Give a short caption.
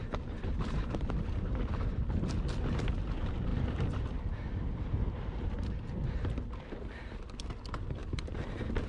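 Mountain bike ridden over rough trail: a steady low rumble of wind on the microphone and tyres on dirt, with frequent sharp clicks and rattles from the bike jolting over the ground.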